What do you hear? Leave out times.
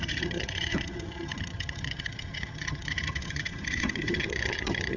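Scratch-built HO scale brass railcar running along the track.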